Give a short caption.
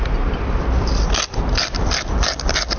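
Hand-twisted pepper and salt grinders cracking seasoning over a bowl of minced beef.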